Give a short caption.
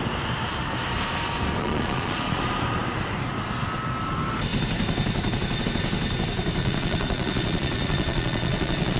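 Army helicopters heard across several short takes.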